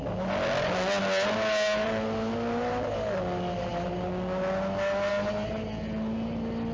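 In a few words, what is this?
rally car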